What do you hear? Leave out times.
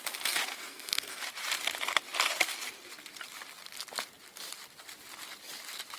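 Dry fallen leaves crinkling and rustling close up as a hand brushes them aside from a mushroom on the forest floor.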